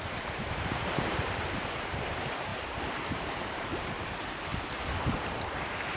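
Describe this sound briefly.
Small sea waves washing and splashing against a concrete breakwater, with wind buffeting the microphone in low gusty rumbles.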